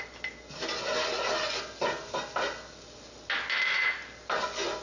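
Minced garlic sizzling as it goes into hot bacon grease in a stainless steel pan, with a loud clatter of kitchenware that rings briefly about three and a half seconds in.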